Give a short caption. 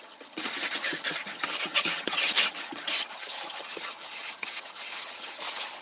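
Hands patting and smearing wet cement mortar onto packed earth and a clay pot, with soft scattered taps.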